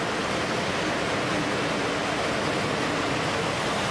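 Walt Disney World monorail train passing directly overhead on its concrete beam: a steady, loud rushing of its rubber tyres and drive, with a faint low hum underneath.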